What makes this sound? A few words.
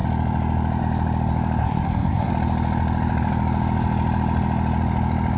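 diesel engine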